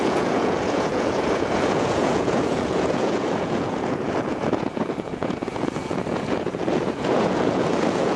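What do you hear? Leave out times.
Steady wind buffeting the microphone aboard a sailboat under way in strong wind, with the rush of water along the hull beneath it.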